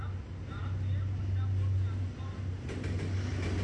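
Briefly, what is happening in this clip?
A D19E diesel-electric locomotive hauling a passenger train through a level crossing: a low engine drone as the locomotive comes through.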